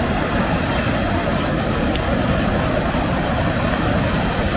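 Steady rush of a mountain stream's running water.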